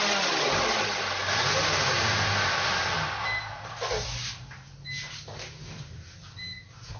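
Small quadcopter drone's motors and propellers whirring as it comes down and lands, spinning down with falling pitch and dying away over about four seconds. After that a short high beep repeats about every second and a half, with light knocks and rustling.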